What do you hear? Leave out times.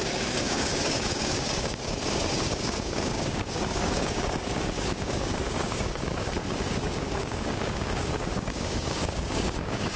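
Go-kart engine running at race pace, heard from an onboard camera, with heavy wind noise on the microphone.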